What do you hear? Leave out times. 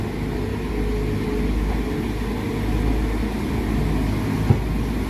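NI Railways Class 4000 diesel multiple unit pulling out past the platform.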